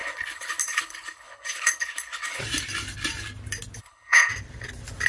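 Folded paper slips rustling and clinking against the sides of a glass clip-top jar as a hand rummages through them, in a run of small scattered clicks, with one sharper click about four seconds in.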